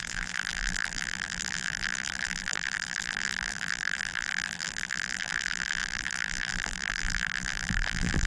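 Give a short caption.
Underwater ambience over a rocky reef: a steady, faint crackling made of many tiny clicks.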